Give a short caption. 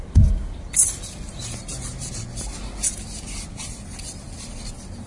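CPVC plastic pipe fittings being handled on a concrete floor.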